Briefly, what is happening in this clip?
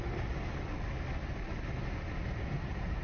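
Toyota GR Yaris's turbocharged 1.6-litre three-cylinder engine heard from inside the cabin under hard acceleration. The revs climb and drop back again and again as it is driven through the gears.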